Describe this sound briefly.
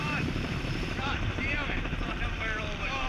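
Helicopter flying overhead, heard from a person hanging on a longline beneath it: a steady, loud rush of rotor and turbine noise mixed with wind buffeting the helmet-mounted microphone.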